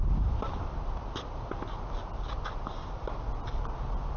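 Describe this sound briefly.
Tennis rally.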